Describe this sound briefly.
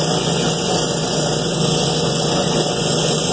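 Drill press spinning a 2-inch flexible foam sanding pad with a 60-grit disc, a steady motor hum with the rasp of the coarse paper on the cherry wood of a bowl's outside wall.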